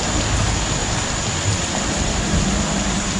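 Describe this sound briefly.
Onion, pepper and tomato frying in oil in a pan: a steady sizzle.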